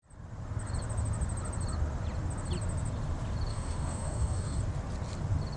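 Insects calling in short, repeated trains of rapid high ticks, with a few brief higher chirps, over a low steady rumble; the sound begins about half a second in.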